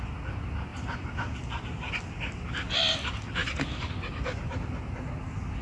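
Small dogs panting in quick, short breaths during play, with one brief, louder high sound about three seconds in.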